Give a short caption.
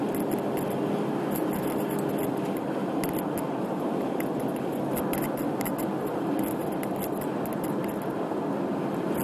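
Steady road and engine noise heard inside a moving car's cabin.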